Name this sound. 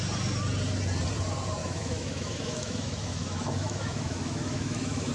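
motor vehicle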